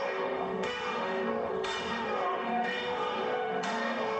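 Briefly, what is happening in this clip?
Church bells pealing.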